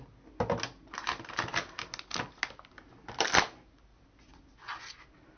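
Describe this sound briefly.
Sheets of printed scrapbook paper and craft items being handled and set down on a desk: a run of paper rustles and light knocks.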